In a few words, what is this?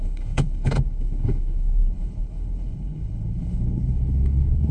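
car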